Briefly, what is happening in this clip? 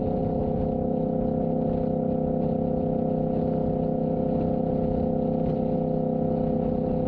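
Motorcycle engine running steadily at cruising speed, with wind noise underneath.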